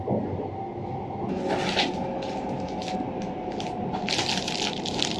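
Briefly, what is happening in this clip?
Paper bag and plastic wrapping crinkling and rustling in repeated bursts as packaging is handled, over the steady low running rumble of the train heard from inside the carriage.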